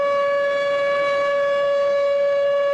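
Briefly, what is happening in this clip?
Civil-defence siren sounding a loud wail for the two-minute moment of silence.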